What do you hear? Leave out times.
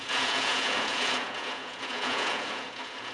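Heavy wind-driven rain lashing the roof tiles in a thunderstorm, a dense hiss that surges and eases in waves.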